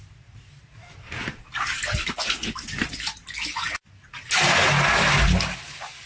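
Water splashing and sloshing. About four seconds in, a loud rush of water gushes into a pool for a little over a second, then fades to a faint trickle.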